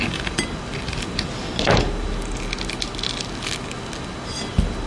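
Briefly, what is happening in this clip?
A knife clinking and scraping against a porcelain plate as soft, skinned nectarines are cut open and their stones pulled out, with faint wet squishing of the fruit. A few scattered knocks.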